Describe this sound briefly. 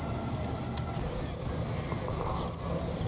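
Wild outdoor ambience.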